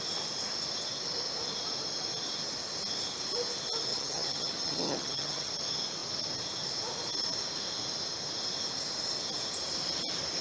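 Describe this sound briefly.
Steady trilling of insects.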